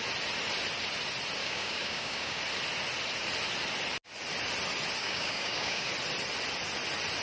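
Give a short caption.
Waterfall plunging into a pool: a steady, even rush of falling water.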